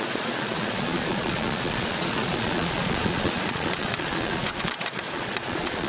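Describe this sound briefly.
Steady rush of wind over the microphone and tyre noise from a bicycle rolling along a paved path.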